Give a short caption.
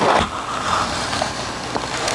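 A light wooden knife box handled and its lid taken off with gloved hands.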